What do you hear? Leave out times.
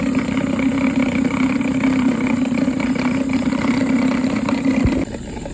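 Small battery-powered DC motor spinning a propeller cut from a plastic bottle, a steady whirring hum.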